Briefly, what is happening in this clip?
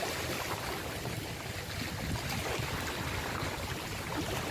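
Wind buffeting the microphone, with sea waves washing against rocks.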